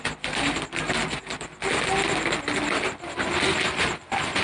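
Plastic bubble wrap crinkling and crackling as it is handled and pulled open, with a sharp crackle about three seconds in.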